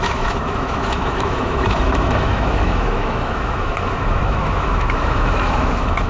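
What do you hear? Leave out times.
Handling noise of a business card being taken from a metal card holder: rustling with a few sharp small clicks, over a steady low rumble.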